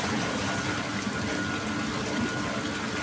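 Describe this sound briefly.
Soy milk pouring steadily from a cloth filter bag into a foamy tub, over the steady hum of the automatic tofu strainer's electric drive motor.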